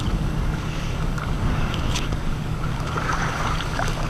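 Wind buffeting the microphone over choppy water lapping at a kayak hull, with light splashes of clam chum tossed into the water, the most distinct about three seconds in.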